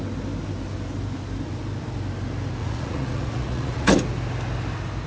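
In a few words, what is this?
truck engine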